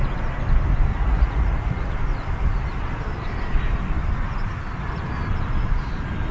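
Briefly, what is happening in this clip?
Airbus A320-200 airliner on final approach, its jet engines a steady low rumble with a faint high whine.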